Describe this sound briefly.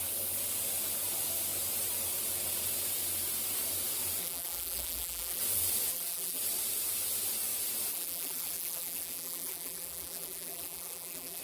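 Quench water spraying and hissing onto a steel shaft being induction surface-hardened on a CNC vertical hardening machine, over a low steady hum.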